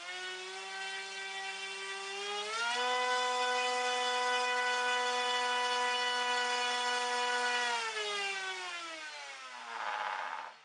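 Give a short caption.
A 3536-size 1500 kV brushless motor spinning a propeller on a thrust test rig.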